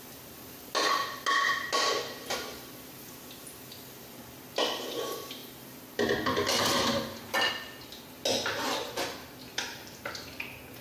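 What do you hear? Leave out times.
Metal spoon knocking and scraping against a metal skillet and a strainer over a glass dish as browned sausage is scooped out.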